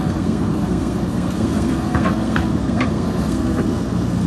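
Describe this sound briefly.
JCB backhoe loader's diesel engine running steadily under working load, with scattered sharp knocks and clatters as the bucket digs into the stony hillside.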